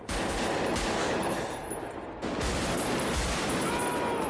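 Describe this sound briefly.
Heavy automatic rifle fire from several guns, long rapid bursts overlapping one another.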